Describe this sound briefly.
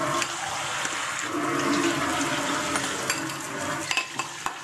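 Water pouring and splashing through a stainless steel mesh strainer into a sink as fermented black beans are rinsed, with a few brief clicks.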